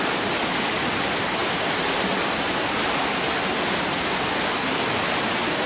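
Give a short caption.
Steady loud wash of splashing from several swimmers racing front crawl in an indoor pool.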